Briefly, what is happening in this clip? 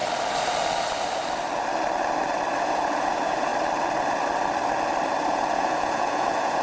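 Home-built twin-spool gas turbine turboshaft engine, built around a turbocharger, running and spinning a propeller: a loud, steady rush of air with a high turbine whine.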